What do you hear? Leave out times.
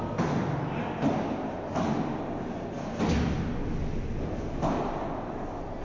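Padel rally.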